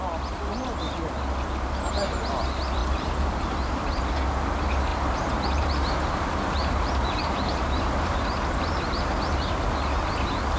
Soundscapes > Nature
Soyu Ji Temple Cemetary - Takayama, Japan
Ambience recording of Soyu Ji Temple cemetary in Takayama, Japan. 16/1/25
ambience, birdsong, cemetary, japan, peaceful